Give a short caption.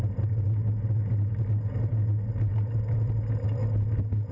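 Loud, steady low rumble of a bicycle ride over city streets, picked up by a handlebar-mounted action camera in its housing, with motor traffic running alongside.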